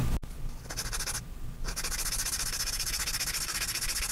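A small clear plastic model canopy piece being sanded on a sanding stick: quick, fine, scratchy rubbing strokes, faint at first, then steady and continuous from about two seconds in.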